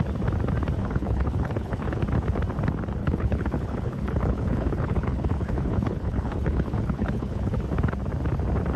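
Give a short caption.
Wind buffeting the microphone, with a steady low engine drone underneath.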